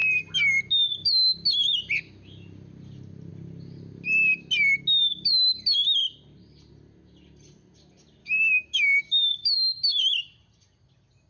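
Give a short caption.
Male oriental magpie-robin singing.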